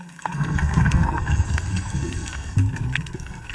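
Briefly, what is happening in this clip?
A scuba diver breathing on a regulator underwater.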